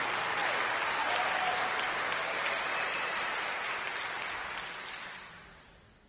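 Audience applauding, with a few whistles at first. The applause dies away about five to six seconds in, leaving the hall almost silent.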